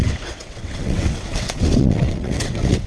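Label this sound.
airsoft gun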